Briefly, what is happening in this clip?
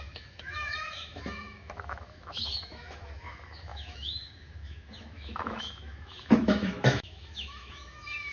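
Small birds chirping repeatedly, short high calls scattered throughout.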